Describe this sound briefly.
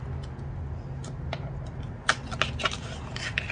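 Hands pressing, folding and smoothing an embossed cardboard envelope: rustling and rubbing of card and paper.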